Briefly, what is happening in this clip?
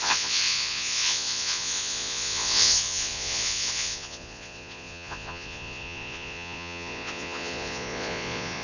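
Chicken breast sizzling in a hot frying pan on a portable gas stove, with a few clicks of metal tongs as it is turned and lifted out.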